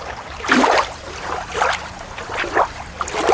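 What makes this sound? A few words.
water lapping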